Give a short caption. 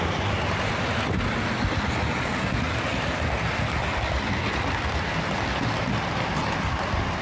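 Hornby OO gauge Lord Nelson model steam locomotive running past with its coaches, with a few scattered clicks, over a steady hiss of heavy rain.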